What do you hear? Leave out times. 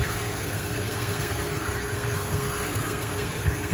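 Chicken pieces sizzling steadily as they fry in spiced masala in a nonstick pan, over a faint steady hum.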